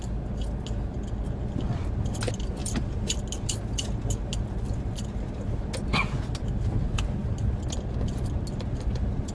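Steady low rumble of a Ford's engine and road noise heard inside the cab, with frequent light metallic jingling and clicking from loose small items rattling as the vehicle rides over the road. There is one louder knock about six seconds in.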